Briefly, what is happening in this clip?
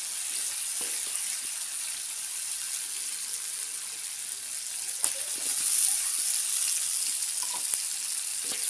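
Red balado spice paste sizzling steadily in hot oil in a pan.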